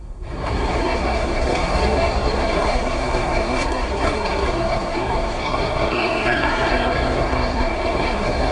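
LMS Black Five 4-6-0 steam locomotive No. 44932 moving slowly with its train, a steady rush of running noise that comes up just under half a second in. Thin high squeals from the wheels come in a little past halfway.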